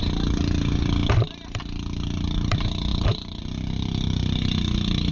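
Rushing wind and water on an action camera riding a fast-towed inflatable tube, with a steady engine-like drone underneath. Two heavy thumps, about a second in and again about three seconds in, as the tube bounces over the waves.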